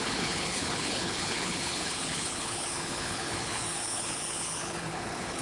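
Power sander running steadily on body filler, a loud, even grinding noise with a faint steady hum underneath.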